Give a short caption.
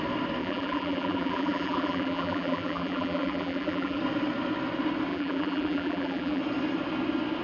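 Standard Modern 1333 gear-head lathe running with its spindle turning: a steady hum from the headstock gears and its 3 hp three-phase motor, with a faint whine.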